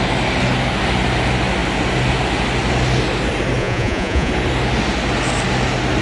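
Motor yacht's engines running steadily at cruising speed: a low, even hum with a steady hiss of wind and water over it.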